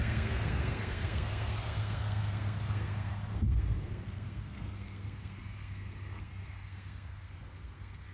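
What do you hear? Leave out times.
A vehicle going by.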